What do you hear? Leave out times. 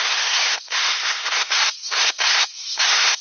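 Angle grinder with a diamond disc cutting chases into a brick wall: a harsh grinding hiss that starts and stops abruptly many times, with a faint motor whine underneath.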